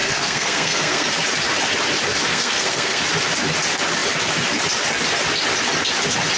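Heavy rain falling steadily: a constant even hiss, with a few sharper drips close by.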